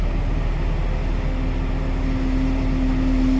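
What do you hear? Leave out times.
Volvo EC950E crawler excavator's diesel engine and hydraulics working steadily as it digs and swings its loaded bucket.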